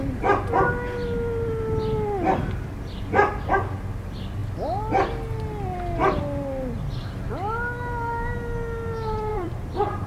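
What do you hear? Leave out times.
Two domestic tabby cats in a standoff, caterwauling at each other.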